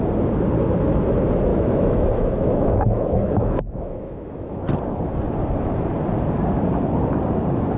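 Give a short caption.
Waterfall and fast white water rushing close to the microphone in a rocky gorge.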